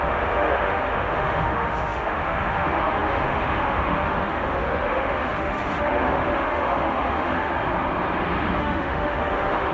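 Jet airliner engines running, a steady even roar with no clear rise or fall.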